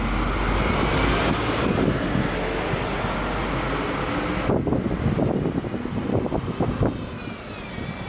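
A large vehicle runs past with a steady rumble. After a sudden cut about four and a half seconds in come several knocks, then a high whine that falls in pitch near the end.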